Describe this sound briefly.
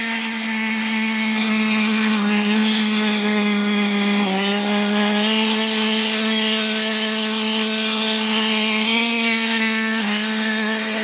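Traxxas TRX 3.3 two-stroke nitro engine of an RC car running at a steady high buzz, its pitch wavering slightly.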